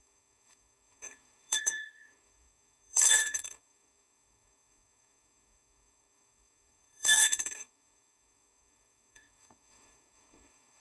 Sound effects > Objects / House appliances
Throwing a spoon into an empty glass
I throw an empty steel spoon into an empty glass. This audio is presented exactly as recorded, with no editing, processing, noise reduction or added effects
spoon, kitchen, glass